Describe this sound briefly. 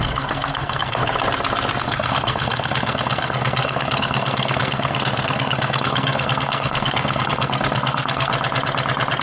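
Homemade alcohol-fired Stirling engine running, a rapid steady mechanical clatter.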